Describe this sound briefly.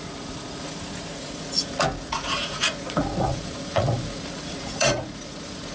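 Omelet and wine cap mushrooms sizzling in cast iron skillets.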